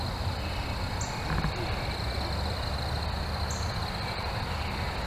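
Night insects trilling steadily in a high pitch over low background noise, with two short, higher chirps about two and a half seconds apart.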